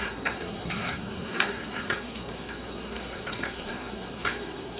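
Amazon Basics pistol-grip ball head being screwed by hand onto the tripod's centre-column mounting screw: a run of small, irregular hard clicks and scrapes, a few each second.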